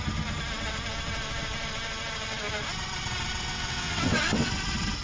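Cordless drill with a 15/64-inch twist bit running steadily as it bores a hole lengthwise through a cardboard fuse tube. The motor's whine wavers and dips briefly near the end, then stops.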